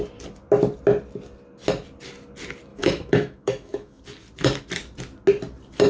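Wooden spatula mashing diced lemon with sugar in a glass bowl: repeated knocks and scrapes of wood on glass, irregular and often in pairs, about two a second.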